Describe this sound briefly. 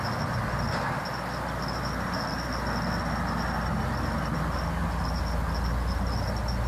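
Insects trilling in a steady, high-pitched continuous drone, over a low steady rumble.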